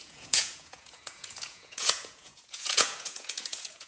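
A Panini Adrenalyn XL trading-card pack being torn open by hand. The wrapper rips and crinkles in three louder tears, about half a second, two and three seconds in, with smaller crackles between.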